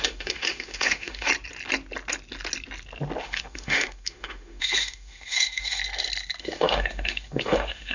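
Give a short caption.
Close-miked chewing of a mouthful of Spam, rice and spicy stew: wet smacks and crunches.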